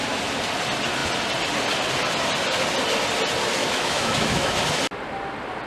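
Railway station ambient noise: a steady, loud rushing hiss. About five seconds in it cuts off abruptly and a duller, slightly quieter steady noise takes over.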